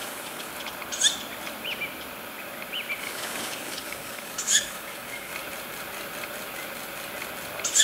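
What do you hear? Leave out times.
Ural owl chicks calling.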